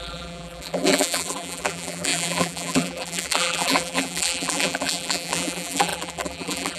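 A stuck rubber hose being twisted and worked off the outlet of a Fiat Linea's power-steering fluid reservoir, with the plastic wrapped around the joint crinkling. From about half a second in, a run of sharp, irregular creaks and crackles; the hose is stuck very tight.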